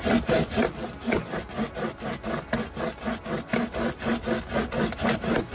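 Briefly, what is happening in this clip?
A hand-pulled pocket chain saw, its toothed chain drawn back and forth under a log about 20 cm across, rasping through the wood in a rapid even rhythm. Louder sharp clicks stand out here and there.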